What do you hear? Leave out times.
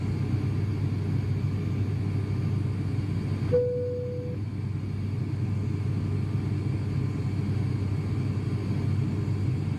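Steady cabin drone of an ATR 42-600's twin turboprop engines and propellers climbing after take-off, heard from inside the cabin beside the propeller.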